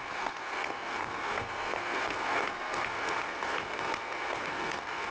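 Audience applause: a dense wash of clapping, with sharper close-up claps standing out about three times a second.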